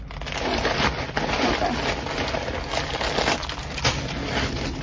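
A thin clear plastic bag packed with red latex balloons crinkling as it is handled, a dense run of crackles.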